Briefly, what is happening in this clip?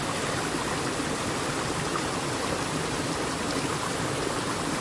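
Water flowing steadily in a stream, an even rushing without breaks.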